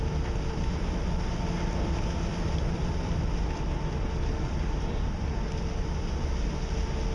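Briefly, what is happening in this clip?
Ship's engine running.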